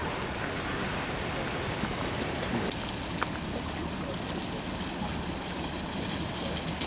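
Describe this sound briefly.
Steady rushing outdoor noise.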